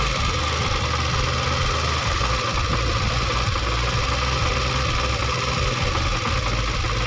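Honda CD 70's small single-cylinder four-stroke engine running steadily at a raised idle while its carburettor's petrol mixture screw is being turned to set the fuel mixture.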